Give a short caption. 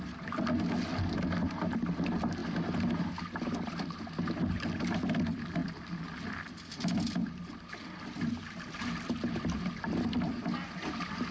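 Water rushing and slapping against a Hobie 16 catamaran's hull as it sails through choppy waves, with wind buffeting the microphone in an uneven, surging rumble.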